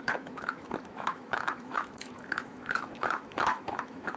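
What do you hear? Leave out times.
Close-up biting and chewing of dry and water-soaked red slate pencil pieces and chips: a rapid, uneven run of sharp, crisp crunches and snaps.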